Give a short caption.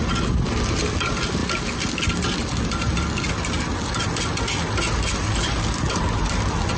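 Takoyaki batter sizzling on a takoyaki griddle, with rapid clicking and scraping of a takoyaki pick against the plate as the batter is cut and pushed into the wells.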